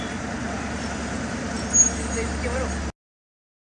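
Heavy log-laden truck's diesel engine running steadily under faint voices, growing louder from about halfway. The sound cuts off abruptly about three seconds in.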